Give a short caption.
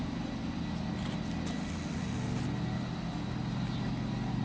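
A steady low motor hum, like an engine running, with a few faint clicks over it.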